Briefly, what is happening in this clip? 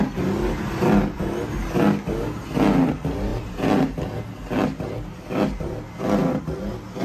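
Big-rig diesel truck engines revved over and over in a steady rhythm, loud throughout.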